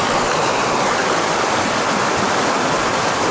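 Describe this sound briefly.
Shallow rocky creek rushing and splashing between boulders, a steady, loud rush of water heard close up.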